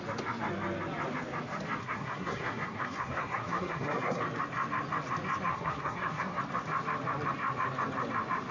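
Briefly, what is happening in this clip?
Sound-fitted OO gauge model steam locomotive chuffing in an even, quick rhythm as it hauls a train of coal wagons.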